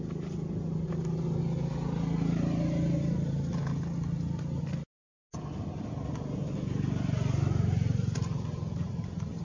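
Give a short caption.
Passing road traffic.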